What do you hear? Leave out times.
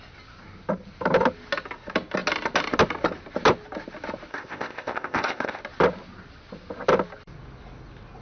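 Machete blade working a bamboo strip against a wooden chopping block.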